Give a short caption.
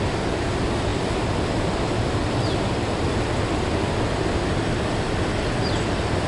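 Steady background hiss of outdoor ambience.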